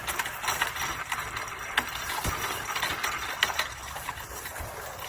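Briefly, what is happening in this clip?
A large catfish being landed on a rod: water splashing and gurgling, mixed with many small clicks and rattles from the fishing tackle.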